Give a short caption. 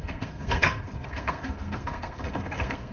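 A handful of light, scattered clicks and taps from a screwdriver and small screws as the housing of a smart bike trainer is screwed back on.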